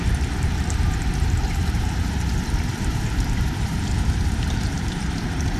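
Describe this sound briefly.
Low, fluctuating rumble of wind buffeting the microphone.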